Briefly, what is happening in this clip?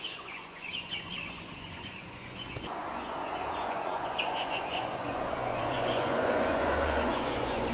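Birds chirping, short high calls scattered throughout.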